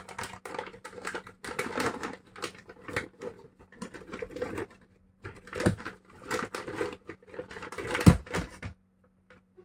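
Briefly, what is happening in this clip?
Plastic dog-treat packet crinkling softly as it is handled.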